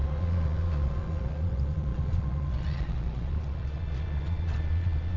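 A steady low hum, with a faint high, thin whine over it that fades away two or two and a half seconds in.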